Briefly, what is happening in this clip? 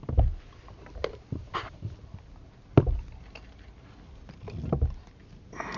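Microphones on table stands being moved and adjusted, picked up as a string of dull thumps and knocks.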